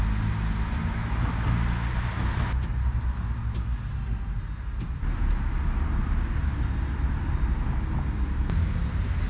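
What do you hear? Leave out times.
DINO 160XTB II lift's motor and hydraulics running with a steady low hum as the lift is lowered and stowed, with a few light clicks.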